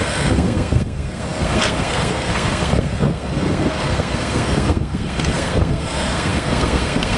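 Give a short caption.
JCB 160W wheeled excavator's diesel engine running under load, with uneven rumbling and knocking as the screening bucket is worked through the soil.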